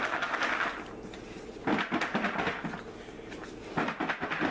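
Chocolate-coated Chex cereal rattling inside a lidded plastic bowl as it is shaken to coat the pieces in powdered sugar. The rattle comes in three bursts about two seconds apart.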